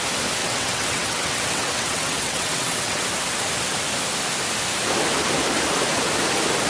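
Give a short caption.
Steady rushing hiss of flowing stream water.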